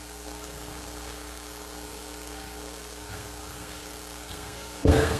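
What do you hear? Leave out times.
Steady electrical mains hum, a set of faint even tones.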